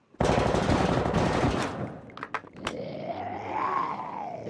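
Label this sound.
gunfire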